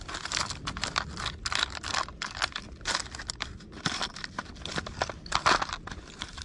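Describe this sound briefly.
Hands rummaging through a plastic tackle box of packaged fishing lures: irregular rustling and crinkling of plastic packets with light clicks and knocks.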